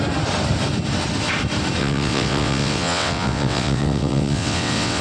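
Flatbed screen printing machine running with a loud, steady mechanical drone and rumble, the fabric moving along on its printing belt.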